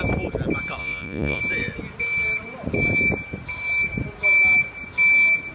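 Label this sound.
reversing alarm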